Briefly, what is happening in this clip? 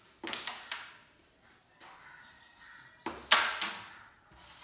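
Carrom striker flicked across a Carrom 720 board, clacking into the coins: a few sharp clicks and knocks.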